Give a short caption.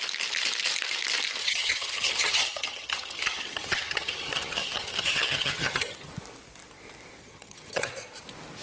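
Ice rattling inside a stainless steel tin-on-tin cocktail shaker in the wet shake with ice that follows a dry shake of egg white. First come scattered clinks of ice and metal as the tins are joined.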